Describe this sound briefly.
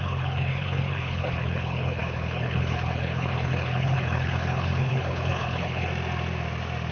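Kubota L4018 tractor's diesel engine running steadily as it pulls a disc plough through soil.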